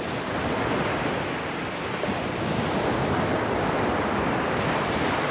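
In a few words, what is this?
rushing noise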